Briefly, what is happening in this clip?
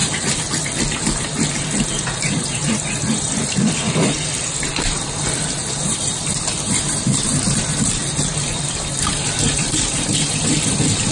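Kitchen tap running into a stainless steel sink while gloved hands rub and rinse whole fish under the stream.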